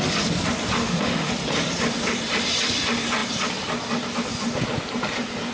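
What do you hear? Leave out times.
Heritage steam train's coaches rolling along the track, wheels clicking over the rail joints, with a steady low drone underneath; the sound slowly fades as the train draws away.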